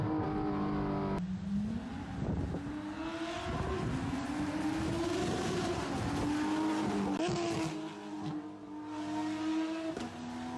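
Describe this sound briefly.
Porsche GT3 RS flat-six with a Dundon Motorsport Inconel exhaust, heard from inside the cabin while accelerating hard. The engine note climbs in pitch and drops sharply at each upshift, several times over.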